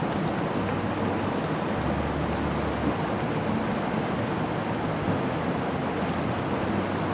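Medicine Bow River's rushing water, a steady even rush.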